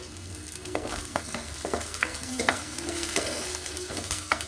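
Sweet corn, peanuts and just-added curry leaves sizzling in hot ghee and oil in a nonstick kadai. A steel spoon stirs them and clicks and scrapes against the pan again and again.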